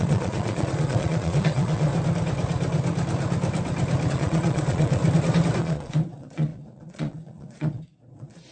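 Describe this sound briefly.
Husqvarna Viking Designer Diamond embroidery machine stitching an appliqué outline at speed, a fast, even needle rhythm.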